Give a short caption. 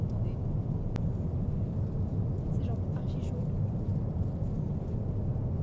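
Steady low drone of an airliner cabin in flight.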